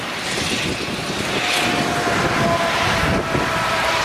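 Claas Jaguar 970 forage harvester chopping maize: its MAN V8 engine runs steadily under load, with the rush of the crop flow. A faint steady whine comes in about one and a half seconds in.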